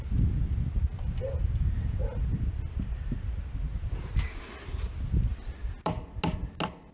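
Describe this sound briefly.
Fence wire being handled and tightened at a wooden gate post, under a low rumble of wind on the microphone.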